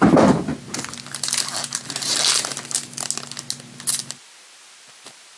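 Foil wrapper of a trading-card pack being torn open and crinkled in gloved hands, loudest about half a second in, with the crinkling stopping about four and a half seconds in.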